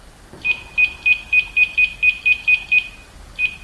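Samsung SP-R5210pp cordless handset giving short high key-press beeps, about ten in quick succession at roughly four a second, then a single beep near the end, as its keys are pressed to step through its menu.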